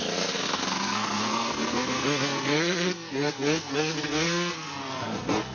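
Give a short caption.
Car engine revving hard, its pitch rising and falling again and again, over the rushing noise of spinning wheels throwing mud and dirt.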